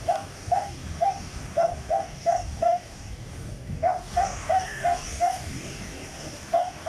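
A dog barking in three quick runs of short, high-pitched barks, about three a second, with brief pauses between the runs.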